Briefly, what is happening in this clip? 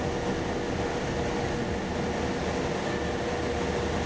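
Loud, steady engine and drivetrain noise of a military patrol vehicle heard from inside the cabin while it drives, with a faint high whine that drifts up and down in pitch.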